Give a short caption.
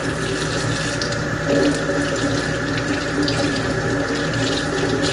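Kitchen faucet running into the sink as dishes are rinsed.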